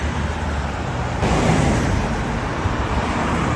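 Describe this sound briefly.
Jet engines of a British Airways Airbus A350 airliner on landing approach, passing low overhead.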